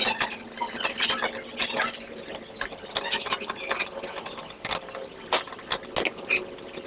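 Irregular small metallic clicks and clinks as chrome capped lug nuts and a socket driver are handled and turned on the steel studs of a wheel hub.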